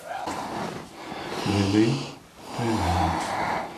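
A man's low voice giving short spoken cues, with audible breathing in and out between them.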